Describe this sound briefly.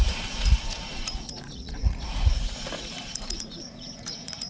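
Spinning reel being cranked.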